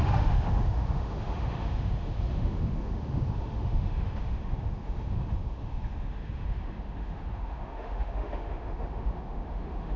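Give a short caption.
Freight train of covered wagons passing at speed.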